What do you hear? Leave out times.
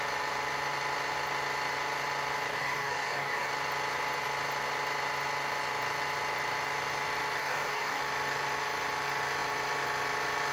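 A CNC-converted general-purpose lathe running, its inverter-driven spindle turning a metal workpiece against a carbide tool: a steady hum and gear-train whine made of many fixed tones that holds level throughout.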